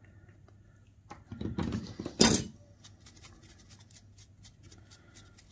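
Rustling and handling about one and a half seconds in, with one louder knock. Then comes a run of quick, light scratching strokes as a small brush or tool is worked over a carved tooth model.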